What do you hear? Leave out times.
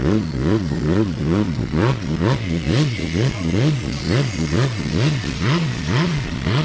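Motorcycle engine revved again and again.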